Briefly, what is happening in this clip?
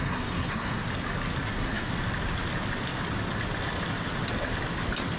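Steady rain falling.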